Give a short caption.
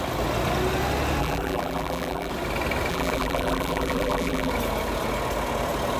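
Diesel tractor engines idling and running steadily, a Massey Ferguson 240 among them; the engine note shifts a few times.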